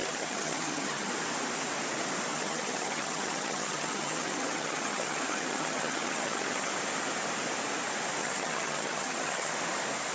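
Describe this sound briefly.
Steady rush of a shallow river running over rocks.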